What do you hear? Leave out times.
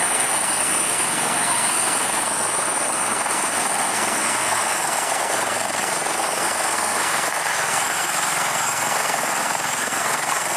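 British Army AW159 Wildcat helicopter hovering low and settling onto the ground.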